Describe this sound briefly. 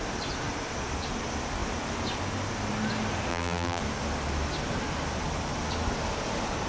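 Wind buffeting the microphone in uneven low rumbles over a steady outdoor hiss.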